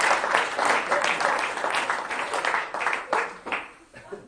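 Audience applauding, the clapping thinning out after about three seconds and fading away at the end.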